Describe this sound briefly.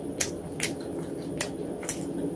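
A person eating fried rice and chicken by hand: chewing with wet mouth clicks and smacks coming irregularly, over a steady faint background hum.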